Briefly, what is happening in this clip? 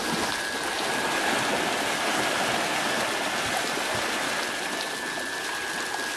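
Water churning and splashing as a crowd of hybrid magur catfish thrash at the surface of a concrete tank at feeding time.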